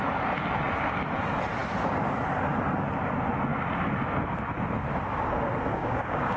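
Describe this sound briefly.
Steady, dense road-traffic noise, loud and unbroken.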